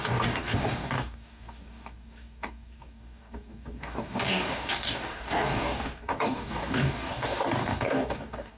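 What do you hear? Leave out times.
Scattered metal clicks, knocks and scraping as parts are handled and fitted at an oil burner's electrode and nozzle assembly, with no motor running.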